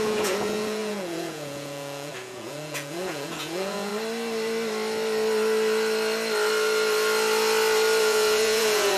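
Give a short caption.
Telehandler's diesel engine running, its speed rising and falling again and again as the hay grapple is worked.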